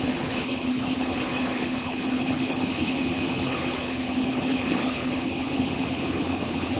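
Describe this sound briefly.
Horizontal band sawmill running with its band blade cutting lengthwise through a neem log.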